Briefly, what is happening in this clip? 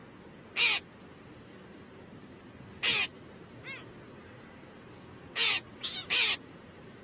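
Crow cawing.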